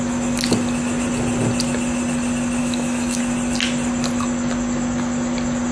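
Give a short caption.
Mouth sounds of a person eating a soft banana: quiet wet chewing with a few sharp mouth clicks.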